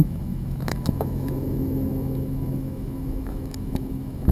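Light clicks, then near the end a quick run of loud, sharp knocks and clatters as motorcycle throttle-body parts and tools are handled, over a steady low hum.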